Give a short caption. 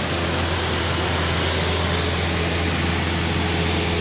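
Light aircraft's engine and propeller droning steadily, heard inside the cabin: a low hum with a few steady tones over a broad rush of noise.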